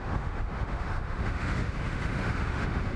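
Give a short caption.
A motorcycle riding along at road speed.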